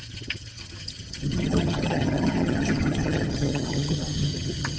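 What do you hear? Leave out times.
Scuba diver breathing through a regulator underwater.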